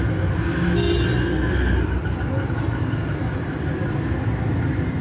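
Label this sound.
background noise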